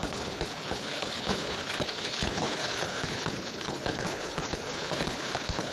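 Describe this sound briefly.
Diwali fireworks crackling.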